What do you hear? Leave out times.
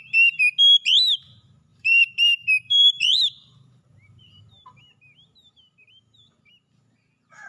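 Oriental magpie-robin singing.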